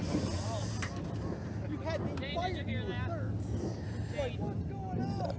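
Indistinct voices of people talking and calling out over a steady low engine hum.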